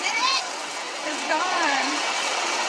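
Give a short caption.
Busy beach ambience: a steady rushing noise with short snatches of voices over it.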